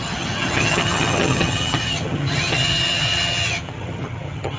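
Stanley cordless drill driving a screw into a headrest mounting bracket on a van seat back. There are two runs of motor whine, each about a second long, each spinning up and winding down.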